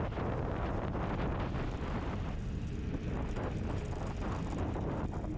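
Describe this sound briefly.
Steady wind rush and low rumble on the microphone of a camera riding along on an MS Energy X10 electric scooter, mixed with tyre and road noise; the scooter's motor is not clearly heard.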